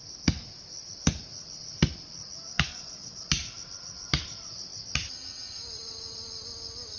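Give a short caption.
Constant high-pitched chirring of insects.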